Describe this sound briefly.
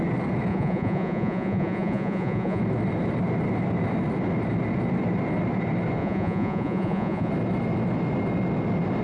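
Steady running noise of an E4 series double-decker Shinkansen at speed, heard from inside the vestibule deck.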